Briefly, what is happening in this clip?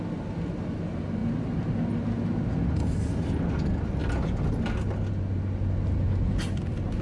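Car engine and road noise heard from inside the cabin as the car drives slowly.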